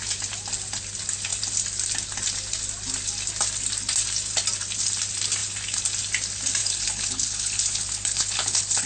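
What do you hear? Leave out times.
Chicken skin sizzling and crackling as it fries and browns in a non-stick frying pan.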